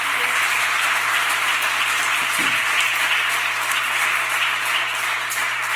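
Audience applauding in a steady, dense round of clapping.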